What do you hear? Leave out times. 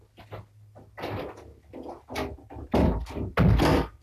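Kittens romping on a wooden-framed pet hammock: an irregular run of thumps and knocks with rustling.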